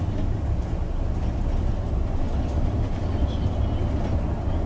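Inside the cabin of a MAN Lion's City articulated bus with a biogas engine, driving at steady speed: a steady low rumble of engine and road noise.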